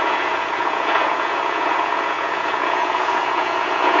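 Hallicrafters SX-100 shortwave receiver's loudspeaker giving a steady hiss of static and band noise with no station tuned in. Near the end a faint low tone comes in as the dial is turned.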